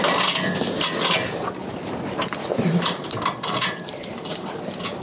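Metal tether chain and snap clip clinking and rattling in quick irregular clicks as a cow is chained up by its neck collar in its stall.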